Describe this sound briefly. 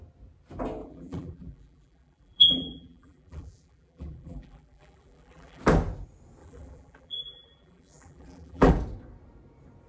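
Knocks and thunks from handling a washing machine's sheet-metal front panel and cabinet.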